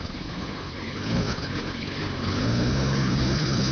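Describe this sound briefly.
Honda CR500 two-stroke dirt bike engine climbing a steep hill, growing louder as it comes closer.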